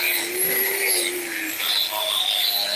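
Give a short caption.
Electric angle grinder running against a steel suspension coil spring, grinding off the old paint and rust.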